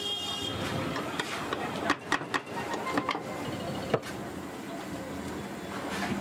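A few sharp clacks and knocks of a hinged metal dough press being handled, opened and shut, clustered between about one and a half and four seconds in, over a steady hiss of street noise.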